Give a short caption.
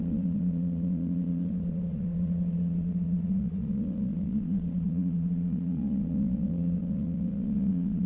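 Hidromek 220 excavator's diesel engine running at a steady speed, heard from inside the operator's cab.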